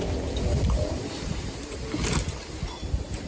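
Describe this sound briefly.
A man chewing a mouthful of burger, with low wind rumble on the microphone.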